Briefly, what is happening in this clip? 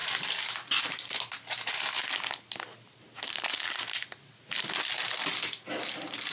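Plastic packets of rubber loom bands crinkling as they are handled, in several bursts with short pauses between.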